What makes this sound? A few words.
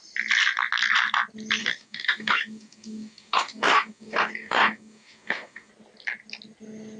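footsteps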